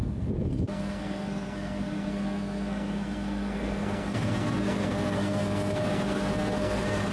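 Vehicle engine running at steady revs: a low rumble at first, then a steady hum that steps up in pitch and grows louder about four and a half seconds in.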